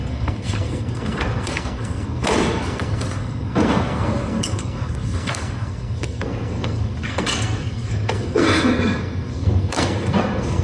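Scattered knocks and clacks of slatwall panels and a metal frame bar being fitted together, with the loudest sharp knock about two and a half seconds in, a scrape and another knock near the end, over a steady low hum.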